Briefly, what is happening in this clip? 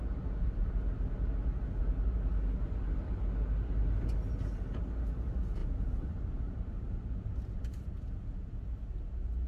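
Car driving in city traffic: a steady low rumble of engine and tyres on the road.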